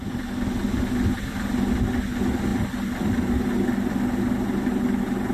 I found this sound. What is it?
Sound effects > Vehicles
final bus 18
finland, bus, hervanta